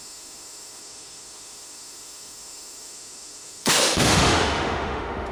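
A rifle shot and the homemade Tannerite blast it sets off, two sharp reports a fraction of a second apart about four seconds in, followed by a long echo dying away across the woods. Before the blast, a steady high chirring of insects.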